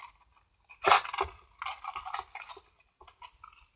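Ribbon and a cardstock box rustling in several short bursts of handling noise as a bow is tied in the ribbon threaded through the box.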